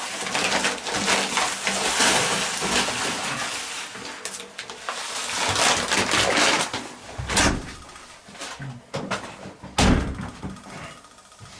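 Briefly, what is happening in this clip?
Charcoal being added to the fire under a hanging cooking pot.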